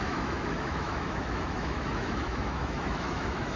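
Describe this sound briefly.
Steady, loud outdoor rumble and hiss with no let-up, heaviest in the low end.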